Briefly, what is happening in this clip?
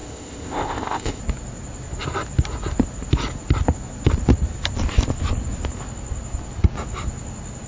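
Irregular taps, clicks and short scratching strokes of a stylus on a writing tablet as digits are handwritten, over a faint steady high-pitched whine.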